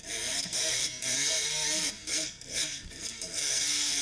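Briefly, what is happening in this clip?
Enduro motorcycle engine heard from on the bike, revving hard in bursts as the throttle is opened and closed, its pitch rising and falling.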